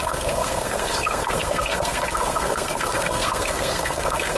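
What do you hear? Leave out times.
River water trickling and splashing steadily at the bank.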